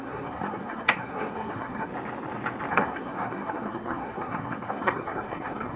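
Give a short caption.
Kitchen knife slicing a hard-boiled egg into rounds on a plastic cutting board, the blade knocking lightly on the board a few separate times, over a steady background hum.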